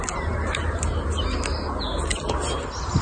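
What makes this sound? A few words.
bird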